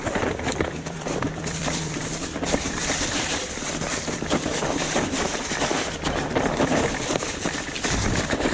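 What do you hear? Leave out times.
Electric mountain bike ridden over a rough trail: constant crunch of tyres on stones and rattling of the bike, with a low steady hum from the motor now and then.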